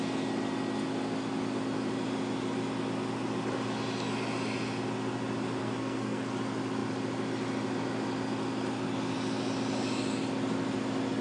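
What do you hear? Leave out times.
Steady electric motor hum, a low mains buzz with several overtones that holds unchanged throughout, with a faint hiss behind it.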